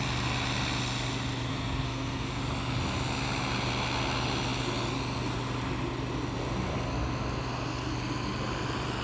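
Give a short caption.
Urban railway-station background.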